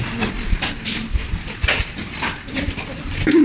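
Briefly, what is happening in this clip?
Footsteps and handling knocks from walking through a narrow cave passage, with many short clicks and several heavy low thumps, and indistinct voices of other people in the background.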